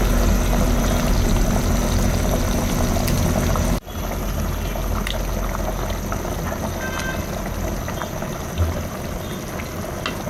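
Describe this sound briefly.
Beef and potato curry bubbling as it simmers in the pot.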